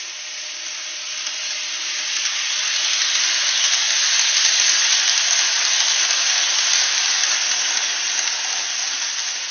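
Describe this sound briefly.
N-gauge Keikyu electric train models running on layout track.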